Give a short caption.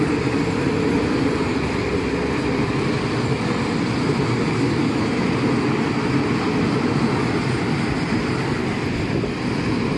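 Freight train of open-top gondola wagons rolling past at close range: a steady, loud rumble of steel wheels on rail.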